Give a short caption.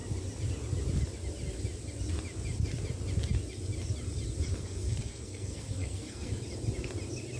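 Rural outdoor ambience: birds calling in fast runs of repeated notes over a steady high insect drone, with the soft irregular thuds of a walker's footsteps on a paved road.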